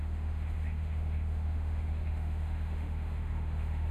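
Narrowboat engine running steadily at low speed as the boat passes and pulls away, a constant low hum with its propeller churning the canal water.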